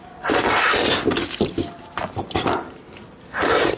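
Close-miked eating sounds from a spiced sheep's head: wet sucking and mouth noises, with a louder burst about half a second in and another near the end, and small wet clicks between.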